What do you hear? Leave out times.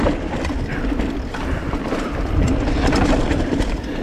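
Downhill mountain bike riding fast down a dirt trail: wind buffets the mounted microphone and the tyres roll steadily over the dirt. The bike's chain and parts give frequent short knocks and rattles over the bumps.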